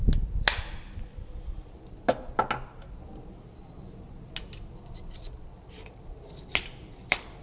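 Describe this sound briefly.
An irregular series of sharp cracks and knocks, about fifteen in all.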